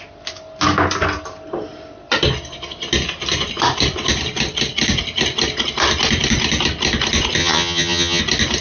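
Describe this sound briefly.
An egg being beaten in a bowl.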